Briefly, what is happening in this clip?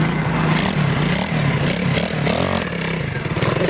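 Pit bike's 125cc single-cylinder four-stroke engine with a makeshift exhaust, revving up and down as the bike is ridden, its pitch rising and falling with the throttle.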